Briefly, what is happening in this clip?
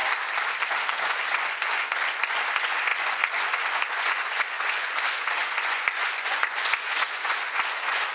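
An audience applauding.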